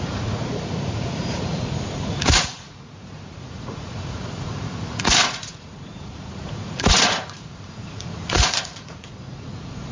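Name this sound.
BB gun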